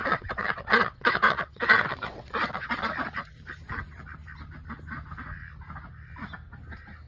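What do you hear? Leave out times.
A flock of domestic ducks quacking loudly and rapidly, calling back and forth while one duck is separated from the others by the pen fence.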